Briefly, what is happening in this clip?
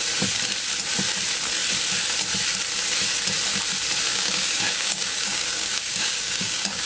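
Garlic chives and carrot strips sizzling in oil in a wok over high heat, a steady frying hiss, with a few light clicks as chopsticks stir and toss them.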